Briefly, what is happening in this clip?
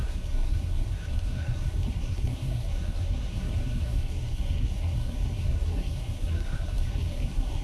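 Steady low rumble of city road traffic heard through glass, with faint short beeps now and then.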